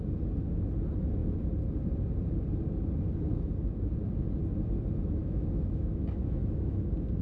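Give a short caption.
Cabin noise of an Airbus A319 in its climb just after takeoff: a steady, deep rumble of the jet engines and rushing air, heard from a window seat beside the wing.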